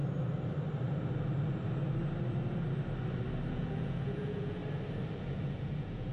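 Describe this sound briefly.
Steady low aircraft engine drone with a faint, slowly rising whine, starting abruptly and slowly fading.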